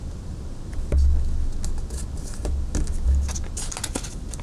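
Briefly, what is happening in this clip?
Origami paper being folded and creased by hand on a wooden table: scattered rustles, taps and clicks of the paper and fingertips, with dull bumps against the table.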